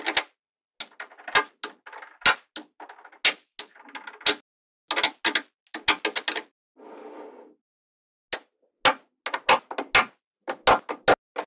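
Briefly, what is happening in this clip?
Small magnetic balls clicking sharply as they snap together, in quick irregular clusters, with rattling as rows of balls shift against each other.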